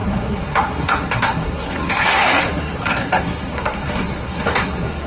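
Light metallic knocks and clicks as aluminium tower tubes and brackets are handled and fitted together, with a short rasping burst about two seconds in, over a steady low hum.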